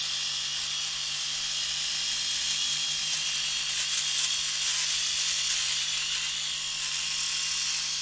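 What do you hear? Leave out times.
Philips Series 5000 rotary electric shaver running with a steady motor hum and a fine hiss as its heads are moved over stubble on the cheek and jaw.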